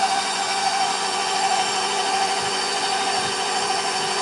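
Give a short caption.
Electric stand mixer running, its beater creaming butter and powdered sugar in a stainless steel bowl.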